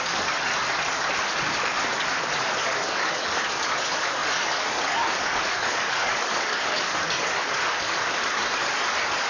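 Concert audience applauding, a dense, steady clapping that stays loud throughout.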